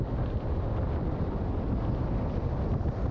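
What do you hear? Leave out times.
Steady wind rushing over the microphone of a camera on a moving vehicle, with road noise underneath.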